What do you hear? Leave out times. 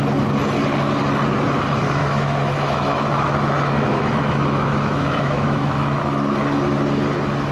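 Agusta A109E Power twin-turbine helicopter running on the ground with its rotors turning.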